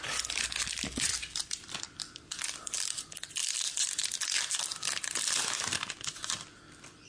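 Foil wrapper of a Yu-Gi-Oh! Soul Fusion booster pack crinkling and crackling as it is handled and opened by hand. The crinkling stops about six and a half seconds in.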